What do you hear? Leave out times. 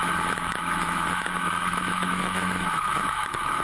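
Dirt bike engine running under way on a gravel road, its pitch holding steady.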